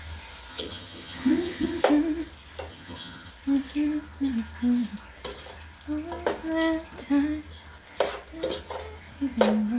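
A slotted spatula stirring and scraping fried rice around a nonstick pot, with clicks of the spatula against the pot and the rice sizzling underneath. A person's voice is heard briefly now and then.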